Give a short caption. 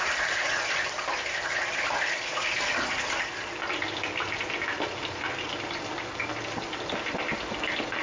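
Two whole scaled snapper frying in hot oil in a cast-iron skillet. A loud, steady sizzle rises just after the fish go in.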